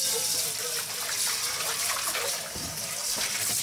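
Kitchen tap running, water splashing into and over a stainless steel bowl as it is rinsed in the sink, with a few light knocks of the bowl; the tap is shut off just before the end.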